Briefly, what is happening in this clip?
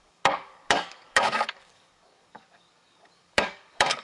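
A heavy knife blade chopping into a green bamboo pole, with sharp woody chops in quick runs of a few strokes and short pauses between.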